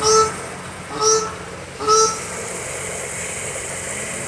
Sound effects > Animals
Waterfowl - South African Shelduck, Stream in Background
Recorded at Hope Ranch with an LG Stylus 2022. These are the goose-like honks of a South African shelduck.
africa, bird, aviary, south-africa, shelduck, duck, fowl, stream, waterfowl